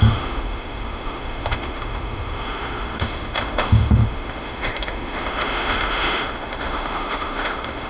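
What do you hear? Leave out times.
Hands working the wiring harness inside a cassette deck's metal chassis.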